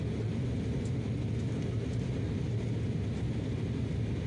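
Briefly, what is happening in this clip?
Steady, deep drone of a jet airliner's engines and airflow heard inside the passenger cabin during the climb after takeoff, even in level throughout.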